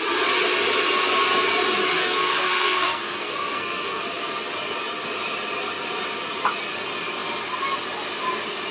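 Handheld hair dryer switched on, blowing with a steady rush of air and a faint motor whine; about two and a half seconds in it drops to a noticeably quieter, lower level and runs on steadily.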